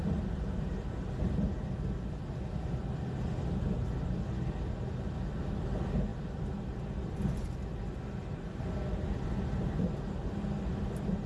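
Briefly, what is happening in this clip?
Steady low drone of a semi truck's engine and tyres at highway speed, heard inside the cab.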